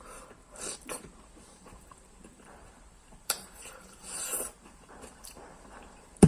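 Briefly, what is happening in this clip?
Close-miked eating sounds: a man chewing and smacking his lips over chicken curry eaten with his fingers, with scattered sharp clicks.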